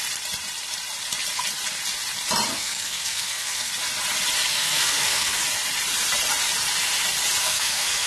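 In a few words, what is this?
frying food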